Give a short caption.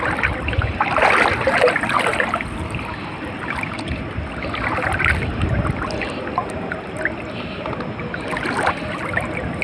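Irregular sloshing and splashing of footsteps wading through shallow water, in uneven bursts that come and go, over a steady faint background hiss.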